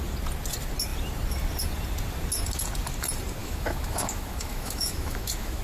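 Light, scattered clinks and jingles of a horse bridle's metal bit and buckles being handled.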